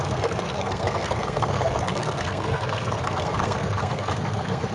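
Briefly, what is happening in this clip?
Water running and trickling steadily.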